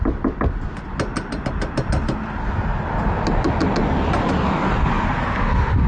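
Hand knocking and tapping on a Jeep Wrangler's roof rack crossbar and mounting bracket: four sharp knocks, then runs of quick light ticks at about eight a second. A low rumble comes near the end.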